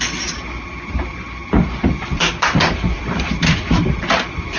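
Rough-and-tumble in a small room: several sharp knocks and thumps with scuffling between them, the strongest few clustered in the middle.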